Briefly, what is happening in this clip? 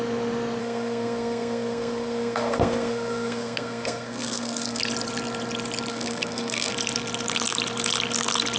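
Chicken broth poured from a measuring cup into a bowl of thick pot-pie filling, with a couple of knocks.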